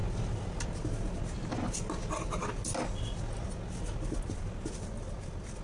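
Blouse fabric being handled on the sewing machine table: a short run of rustles, clicks and taps from about a second in, the loudest near the middle, over a steady low hum.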